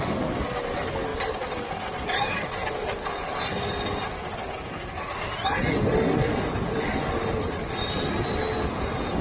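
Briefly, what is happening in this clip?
Traxxas Stampede 4x4 RC truck's electric motor and gears whining, the pitch rising and falling with the throttle, over tyre and road rumble picked up by a camera riding on the truck. Several short hissing bursts come in between.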